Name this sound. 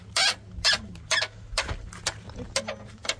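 hand saw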